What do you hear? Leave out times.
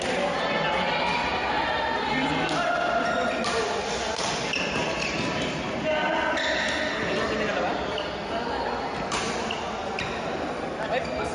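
Badminton racket strings striking a shuttlecock again and again during a doubles rally.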